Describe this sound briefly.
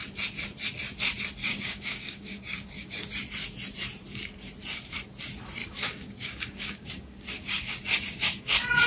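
Plastic comb scratching through a dandruff-flaked scalp in rapid, repeated strokes, faint throughout.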